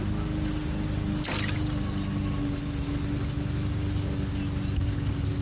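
A short splash of water in a small pop-up kiddie pool about a second in, over a faint steady hum.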